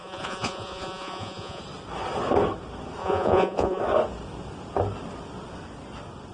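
Knocks and clunks of a Durby sewing machine's cast-iron head being tipped back on its hinges in a wooden table, with a few lighter clicks. The loudest knock comes a little under two and a half seconds in, followed by three smaller ones.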